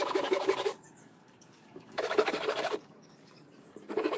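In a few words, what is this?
hand saw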